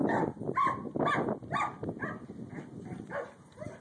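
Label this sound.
dog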